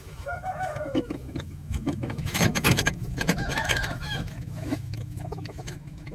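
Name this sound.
rooster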